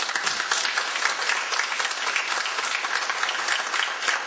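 A conference audience applauding at the end of a talk: many hands clapping, starting suddenly and holding steady throughout.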